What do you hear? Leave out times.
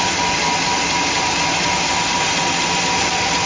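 Band sawmill cutting through a teak log.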